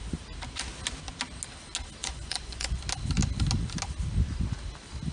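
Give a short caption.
Sharp metallic clicks, about a dozen in quick, uneven succession, from hands working the submachine gun.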